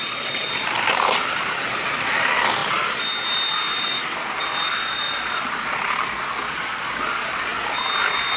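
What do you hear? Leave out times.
Electric slot cars running around a multi-lane slot car track, a steady whir of small motors and guides in the slots.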